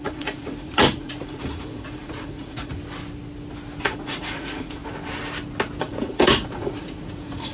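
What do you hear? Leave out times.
Small black connector pegs being pressed by hand into the holes along the edge of an IKEA EKET flat-pack cabinet panel.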